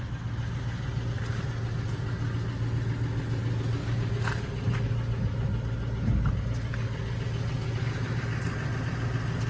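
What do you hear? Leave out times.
2006 Ford F-250 Super Duty pickup's engine idling steadily, with a few light knocks over it.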